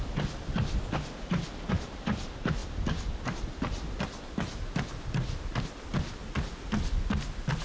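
A runner's footfalls on a wooden boardwalk, an even beat of about two and a half steps a second, over a steady low rumble.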